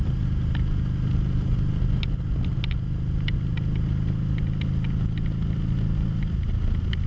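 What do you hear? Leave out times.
A 2013 Harley-Davidson V-Rod Muscle's liquid-cooled Revolution V-twin engine running steadily at cruising speed, heard from the rider's seat.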